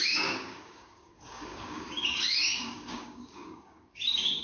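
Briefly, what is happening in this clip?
Canaries calling and singing.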